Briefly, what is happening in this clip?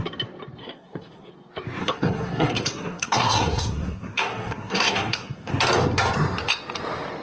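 Two pipe wrenches gripping and turning a threaded fitting on steam boiler piping, one holding back against the other: irregular metal clicks, ratcheting and scraping as the jaws bite and slip on the pipe.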